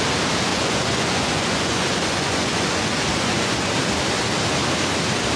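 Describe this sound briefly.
Steady, even hiss like static, with no footsteps, commands or other sounds standing out.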